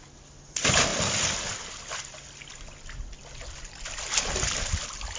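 A child jumping into a shallow inflatable paddling pool: a sudden big splash about half a second in, then irregular splashing of the water as he moves about in the pool.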